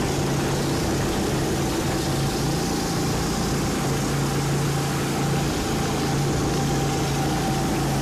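Go-kart's small petrol engine running steadily at speed, a constant droning hum with a faint higher whine, under a broad rush of wind and road noise.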